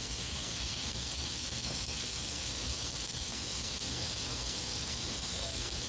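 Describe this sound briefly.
Ribeye steak frying with a steady sizzling hiss.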